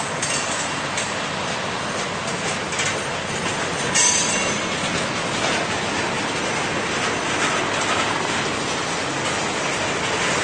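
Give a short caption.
Freight cars of a mixed freight train rolling past on steel rails.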